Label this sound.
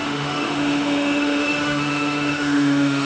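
vacuum cleaner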